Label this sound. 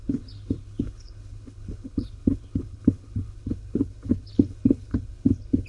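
barn owl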